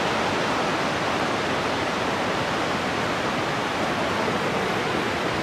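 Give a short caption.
Ocean surf breaking and washing up a sandy beach: a steady rushing noise with no distinct events.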